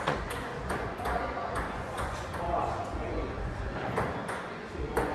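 Table tennis rally: a plastic ball clicking off paddles and the table in quick alternation, about two sharp hits a second.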